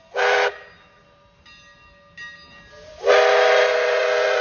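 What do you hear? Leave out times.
Steam whistle of Western Pacific 165 blowing the grade-crossing signal: two long blasts, a short one and a final long one, each a chord of several tones that cuts off sharply.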